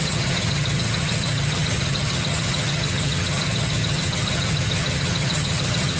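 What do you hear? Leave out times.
Rebuilt Jaguar 4.2-litre XK straight-six engine, breathing through open intake trumpets on three twin-choke carburettors, running steadily at idle on a test stand. The tapping heard in it is, according to its builder, from the recording, not the engine.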